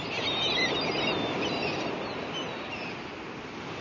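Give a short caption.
Rough, storm-driven surf of the Sea of Azov breaking and washing up a sandy beach, the rush of water swelling and fading with each wave.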